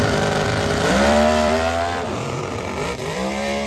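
Super Gas drag race cars launching and accelerating hard down the strip. The engine note climbs and levels off twice as the transmission upshifts, fading as the cars pull away.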